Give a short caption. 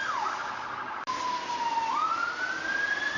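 Emergency vehicle sirens.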